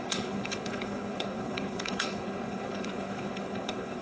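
KYP self-adjusting wire stripper's jaws and spring mechanism clicking softly as the tool is worked in the hand: a few faint ticks, with two sharper clicks about a third of a second in and just past two seconds.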